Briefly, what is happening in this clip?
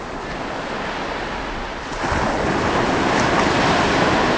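Incense charcoal tablet fizzing and hissing as it catches light.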